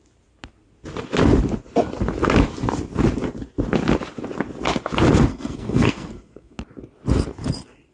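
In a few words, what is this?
storage bag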